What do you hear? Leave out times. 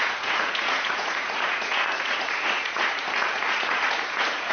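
Audience applauding steadily: many hands clapping at once, a dense patter of claps.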